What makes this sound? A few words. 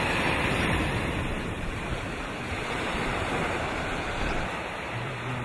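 wind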